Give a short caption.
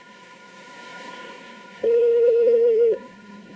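Telephone call-progress tones.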